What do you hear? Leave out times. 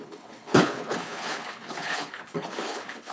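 A sharp knock.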